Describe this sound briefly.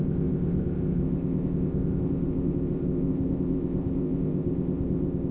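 Steady, even rumble of an Airbus A330 cabin on approach, mostly engine and airflow noise heard from a window seat over the wing.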